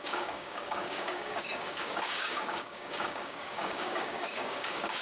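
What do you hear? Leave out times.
Automatic headband-earloop folding mask machine running.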